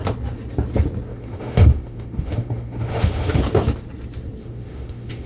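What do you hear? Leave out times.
Cardboard box being opened by hand: irregular tearing, scraping and crinkling of the cardboard flaps and packaging, with sharp knocks and taps along the way.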